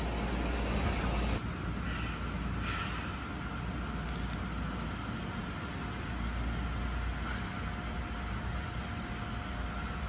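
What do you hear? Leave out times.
Steady rumble and hum of the airport Skytrain people-mover station, with faint steady whines.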